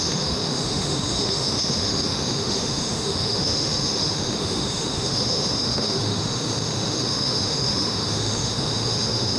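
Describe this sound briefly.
A chorus of singing insects, crickets, trilling steadily in a high, finely pulsing drone. A few brief faint chirps sound above it.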